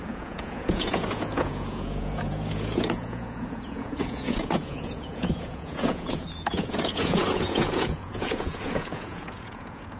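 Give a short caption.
Hands rummaging through a cardboard box of discarded items: rustling and scraping of cardboard with irregular knocks and clicks of the objects inside being moved.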